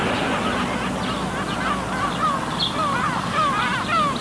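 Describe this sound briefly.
A flock of birds calling.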